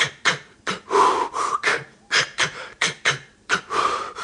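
A man making quick inhaled 'ka' sounds, a K-click with the breath drawn in, in a chugging rhythm of short sharp strokes broken twice by a longer drawn-in breath. This is the inhaled tongue articulation used on a harmonica draw note for a blues shuffle, done here without the harmonica.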